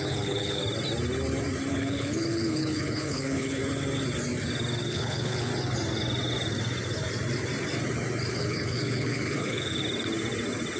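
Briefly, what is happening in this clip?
Crickets and other insects chirping in repeated short trills over a steady high insect drone.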